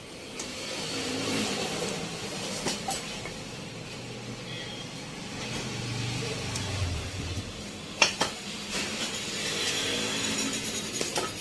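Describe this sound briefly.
Steel socket spanner turning and seating the screws in the aluminium crankcase of a Yamaha RX135 engine, screws being tightened down one after another. Metal clinks and scrapes, with several sharp clicks as the socket is moved from screw to screw.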